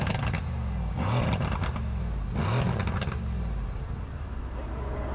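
A car engine revved in three short blips about a second and a half apart, over a steady low idle rumble that carries on through the rest.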